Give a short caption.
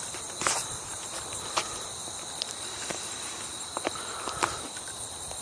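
Steady high-pitched drone of insects in a grassy field, with scattered knocks and rustles from the phone being handled and moved.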